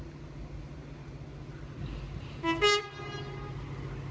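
Colas Rail on-track tamper sounding a short two-tone horn about two and a half seconds in: a lower note, then a higher one. Under it a steady low engine drone grows louder near the end as the machine approaches.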